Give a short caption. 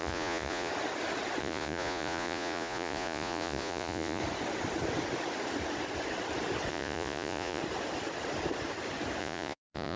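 River water rushing steadily over rock ledges and rapids of a cascade, a continuous even rush with no change in level.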